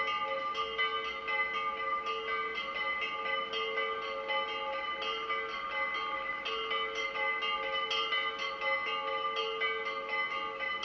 Ano Petali, Sifnos, Greece - Sifnos Bells - August 15th
August 15th is a major religious holiday in Greece. in the morning, all churches ring their bells. the recording is of this soundscape, facing east from the point on the map, with many small churches on either side of the valley at various distances. the original was 150 minutes long, so this is an edited version. (AT8022, Tascam DR40)
Artemonas, Greece, 15 August 2015, 07:30